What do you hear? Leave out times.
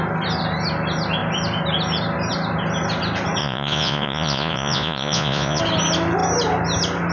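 Chicks peeping continuously in rapid, short high calls.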